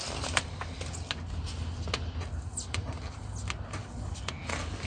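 Vinyl advertising decal being peeled by hand off a car's painted door panel: irregular small crackles and ticks as fingernails pick at the edge and the adhesive lets go, over a faint low hum.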